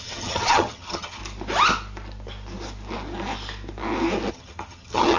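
Zipper on a fabric sports bag pulled in several short strokes, with a rising zip about one and a half seconds in and the loudest stroke near the end.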